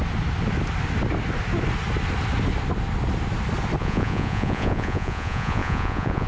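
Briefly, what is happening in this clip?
Steady heavy wind rush buffeting an action-camera microphone on a road bike riding in a pack at about 26 mph.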